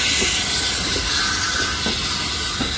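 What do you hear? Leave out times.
Steam-hauled train passing close by.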